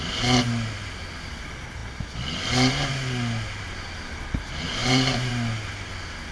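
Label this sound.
car exhaust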